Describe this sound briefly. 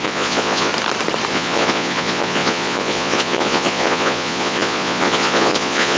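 Steady rain falling on standing floodwater, a constant hiss dotted with many small drop ticks and splashes.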